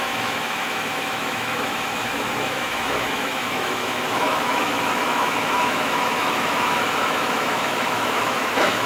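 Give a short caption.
Steady outdoor background with a faint low hum.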